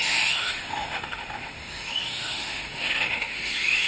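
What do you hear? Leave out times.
Radio-controlled car's motor whining as it drives around on tarmac, its pitch rising and falling in repeated surges as the throttle is worked.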